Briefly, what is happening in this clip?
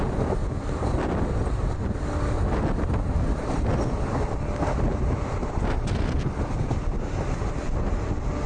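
Passenger express train running at speed, heard from a coach window: a steady rumble of the coach wheels on the rails with air rushing past the microphone.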